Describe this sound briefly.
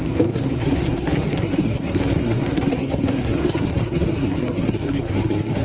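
Outrigger fishing boat's engine running steadily at an even pitch.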